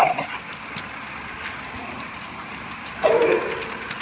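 A dog barking twice during excited play at a hose's water spray: a sharp bark right at the start and a longer one about three seconds in.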